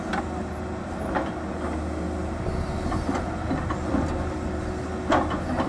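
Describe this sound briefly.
Tata Hitachi 220 excavator's diesel engine running steadily under load, with several loud bursts of clattering and scraping as the bucket digs into and scoops rocky earth.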